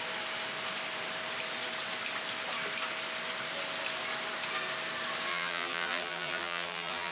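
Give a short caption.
Steady hiss of oil sizzling in a deep fryer, with scattered sharp clicks of metal tongs and kitchen scissors cutting fried chicken.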